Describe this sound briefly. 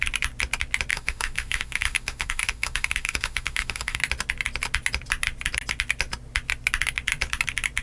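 Mechanical keyboard with Gazzew LT 65 g switches in an aluminium plate, fully foamed, with PBT Cherry-profile keycaps, being typed on fast and continuously.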